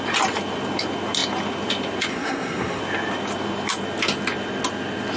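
Irregular small clicks and taps of a motherboard and fingers against a sheet-metal computer case as the board is slid into place on its standoffs and against the IO shield.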